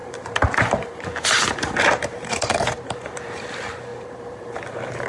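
Picture-book pages being turned and handled: a cluster of quick rustles and light taps in the first half, then quieter handling. A faint steady hum runs underneath.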